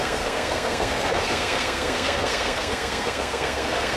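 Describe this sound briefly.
Talyllyn Railway narrow-gauge steam train passing with a rhythmic clatter from its wheels, growing fainter as it pulls away. A steady rush of stream water is left underneath.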